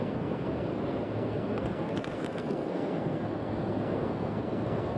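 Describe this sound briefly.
River rapids rushing, a loud steady roar of white water.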